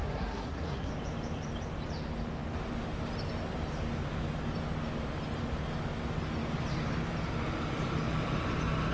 Next to the railway, Traffic sound, The train runs through
Zoom H2n MS+XY
Changhua County, Taiwan, 15 February 2017